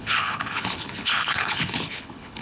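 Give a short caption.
Pages of a thick photo book being turned by hand.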